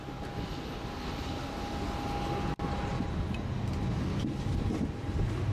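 Steady jet-aircraft noise on the airport apron, with a thin steady whine over the rumble, broken off abruptly about halfway; then a steady low hum inside the aircraft's forward cabin with a few light clicks and knocks.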